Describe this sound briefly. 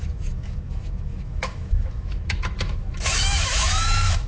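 Cordless drill-driver running a bolt into a steel pedal bracket.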